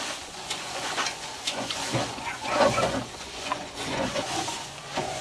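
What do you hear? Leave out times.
Dry hay rustling and crackling as an armful is shaken and dropped into a wooden slatted feeder.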